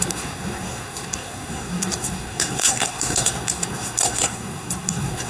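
A quick run of small clicks and taps from a metal lipstick case handled in the fingers, bunched together about halfway through, then a soft bump near the end.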